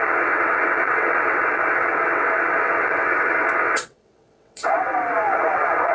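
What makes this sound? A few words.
radio receiver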